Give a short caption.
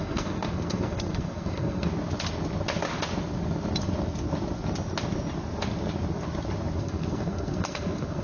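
Wood fire on a fireplace grate crackling.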